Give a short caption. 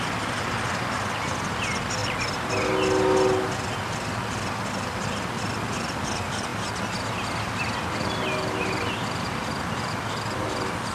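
Steady outdoor background noise.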